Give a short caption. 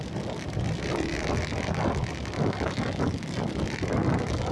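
Engine of the vehicle carrying the microphone running steadily in moving street traffic, with a low hum, and wind buffeting the microphone in irregular gusts.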